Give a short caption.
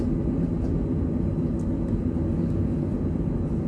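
Steady low hum and rumble inside the cab of a CAF Urbos tram.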